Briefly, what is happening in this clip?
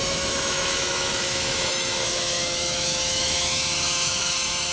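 500-size radio-controlled helicopter flying low with a steady rotor and motor whine.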